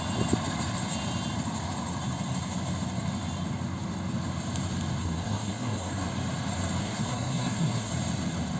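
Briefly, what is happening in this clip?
Combine harvester running steadily while it cuts a paddy crop.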